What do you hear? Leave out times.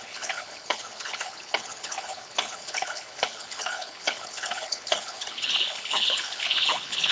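Running water trickling and splashing steadily.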